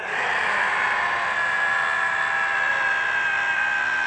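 One long, steady vocal cry held on a single high note without a break, as in a laughter-yoga breathing and voicing exercise done with the tongue stuck out.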